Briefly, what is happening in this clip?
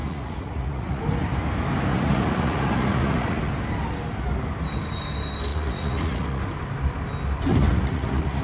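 Mack MRU refuse truck's engine running as it rolls up and stops, with a hiss of air brakes.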